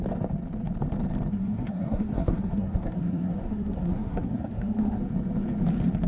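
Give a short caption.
Mountain bike rolling along a dirt trail: a steady rumble of the tyres on the ground and the bike shaking, with a few short clicks and knocks over bumps.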